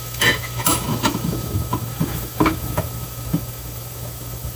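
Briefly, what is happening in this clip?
Light metal clicks and taps of pliers being picked up off a wooden bench and closed onto a pocketknife blade held in a bench vise, to bend the blade toward centre.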